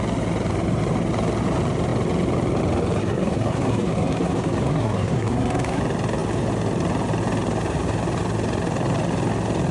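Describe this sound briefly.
Rescue helicopter hovering close overhead during a hoist winching: steady, loud rotor beat and engine noise.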